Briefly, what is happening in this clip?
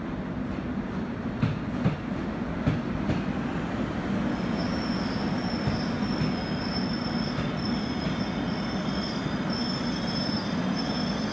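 Korail 321000-series electric multiple unit pulling into a station and slowing. The wheels clack over rail joints, the clacks growing sparser as it slows, over a steady low rumble.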